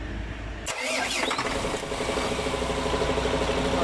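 MAN TGS truck's diesel engine cranked by the starter about a second in, catching after a brief crank and settling into a steady idle. The starter now turns the engine after the chafed starter wiring was repaired.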